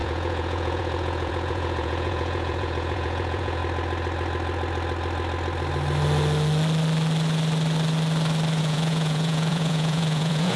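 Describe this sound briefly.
Diesel drag-race trucks' engines running hard at high revs. Their steady notes jump to new pitches several times.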